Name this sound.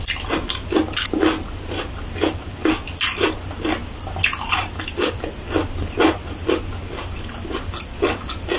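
chewing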